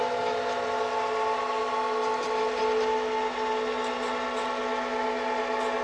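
Scanner and printer motors whining in several steady, overlapping tones, with a few faint ticks; a higher tone joins about half a second in.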